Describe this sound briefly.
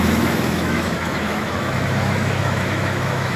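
Road traffic: a large truck's diesel engine running at low speed with passing cars, a steady low hum under a noisy haze.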